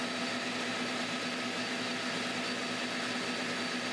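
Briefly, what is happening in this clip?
CNC lathe running steadily, its spindle turning an aluminium rod while the tool cuts under flood coolant: an even machine hum and whine with a few fixed tones that holds without change.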